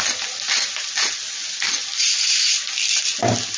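Purple dead-nettle leaves with onions and garlic sizzling in a frying pan. The sizzle is steady and swells louder for about a second after the middle. There is a single sharp knock near the end.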